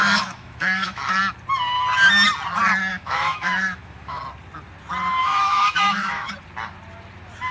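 Canada geese honking repeatedly, a run of quick calls with a short lull about halfway through.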